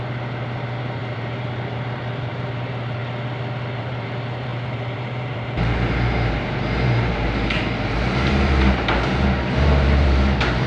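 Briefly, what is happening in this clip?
Forklift engine running steadily.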